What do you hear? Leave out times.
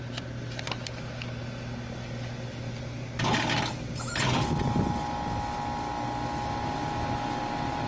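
Old 1994 ICP (Heil) outdoor air-conditioning unit running with a steady hum and a few knocks.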